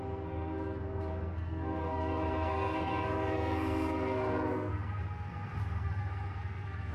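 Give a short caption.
CSX diesel freight locomotive's multi-note air horn blowing long blasts for a grade crossing as the train approaches, over the low rumble of the engines and wheels, which grows louder.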